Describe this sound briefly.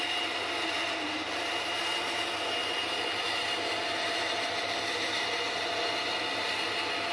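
Aldi Ferrex 10-inch bandsaw running with its stock blade while ripping a thin strip off a wooden board: a steady motor hum under the hiss of the blade cutting through the wood.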